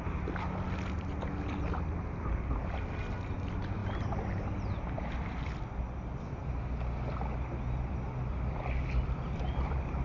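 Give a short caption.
Small wooden canoe being paddled by hand: the wooden paddle dipping and pulling through the water and water washing along the hull, steady throughout, with wind buffeting the microphone.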